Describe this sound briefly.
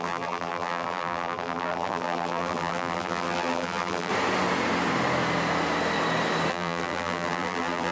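Class 158 diesel multiple unit drawing into the platform, its underfloor diesel engines running louder as it comes alongside, with a faint high whine over the engine note.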